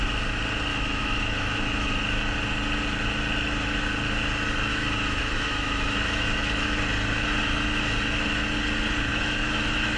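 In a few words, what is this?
ATV engine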